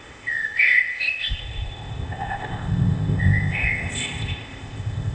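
Two wild bird calls, one about half a second in and one around three and a half seconds in, heard faintly over a low rumble that sets in about one and a half seconds in.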